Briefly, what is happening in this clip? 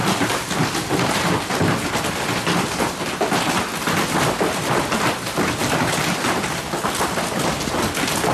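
Heavy rain mixed with small hailstones falling on stone paving tiles: a steady dense hiss with many sharp ticks of individual hits.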